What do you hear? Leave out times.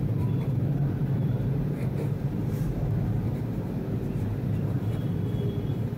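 Pen writing on ruled notebook paper: soft scratching of handwritten strokes over a steady low hum.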